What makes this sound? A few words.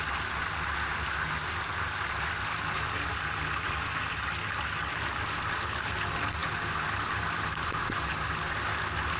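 running water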